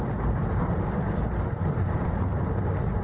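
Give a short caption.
Steady low rumble of a train running, heard from inside the driver's cab.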